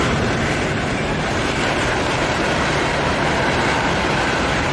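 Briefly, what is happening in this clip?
A long freight train of wagons running past at speed.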